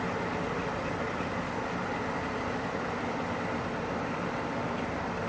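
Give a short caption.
Steady rushing noise of an electric blower or fan running without a break, with a constant hum.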